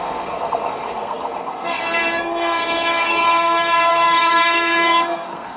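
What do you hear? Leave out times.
Running noise of a passenger train on the rails.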